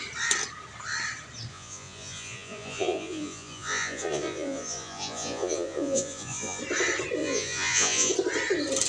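A flock of domestic pigeons cooing: many overlapping coos that begin about two and a half seconds in and come more and more often, with short higher-pitched calls mixed in.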